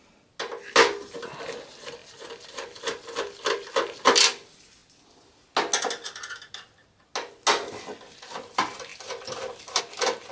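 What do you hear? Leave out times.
Screwdriver backing out the motherboard screws in an HP Compaq Pro 4300's steel chassis.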